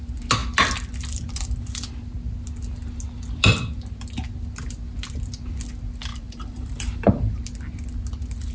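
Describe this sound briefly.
A metal fork spreading mashed beans in a glass baking dish: quiet scraping with a handful of sharp clinks of the fork against the glass.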